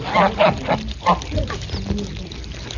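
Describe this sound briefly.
Domestic geese honking in short, scattered calls while feeding.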